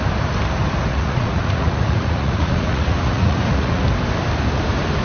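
Steady wind buffeting the microphone with a low rumble, over the continuous wash of sea surf breaking on a rocky shore.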